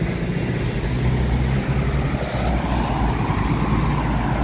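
Road traffic: a car drives past close by, swelling from about two seconds in, over a steady low rumble.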